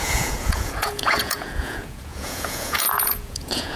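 Bolt of a Howa Super Lite bolt-action rifle being worked after a shot: a series of metallic clicks and scrapes, then a cluster of sharper ringing metal clinks near three seconds, as the spent case is extracted. The case sticks on the way out, which the shooter puts down to not enough spring in the extractor or a bad angle.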